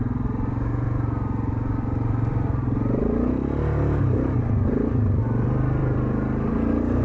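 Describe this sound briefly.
Yamaha ATV engine running steadily.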